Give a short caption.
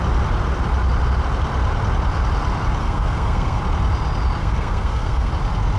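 Steady low rumble of a vehicle engine running.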